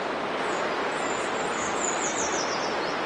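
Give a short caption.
Woodland songbirds singing.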